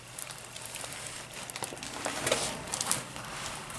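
Clear plastic film over a diamond painting canvas crinkling and rustling in irregular bursts as the canvas is handled and shifted.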